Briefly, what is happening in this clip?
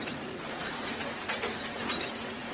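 Sewing machines running in a workshop: a dense, continuous mechanical clatter full of quick clicks, starting suddenly.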